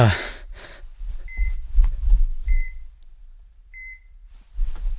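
Hospital heart monitor beeping, a short steady tone about every second and a quarter, with low rumbling handling noise between the beeps.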